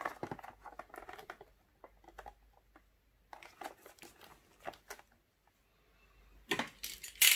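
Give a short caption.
Clear plastic blister pack and its paper backing crinkling, crackling and tearing as they are handled and cut open with a utility knife, in irregular clicks and rustles.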